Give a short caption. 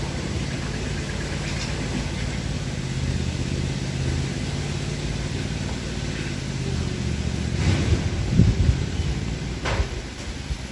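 A steady low mechanical hum.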